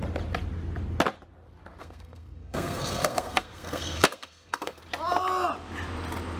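Skateboard wheels rolling on concrete, then a sharp pop of the tail about three seconds in, a brief gap while the board is in the air, and the board hitting the concrete after a flip trick down three steps. Short shouts follow near the middle and again near the end.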